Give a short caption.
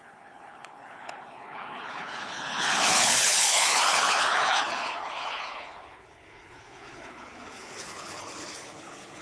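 Evo-Jet Booster 160+ model jet turbine, a 44 lb thrust unit, powering a radio-controlled King Cat jet in flight.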